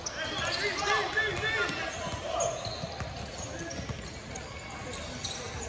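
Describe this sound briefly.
Basketball gym ambience: balls bouncing on the hardwood floor and voices echoing around a large hall.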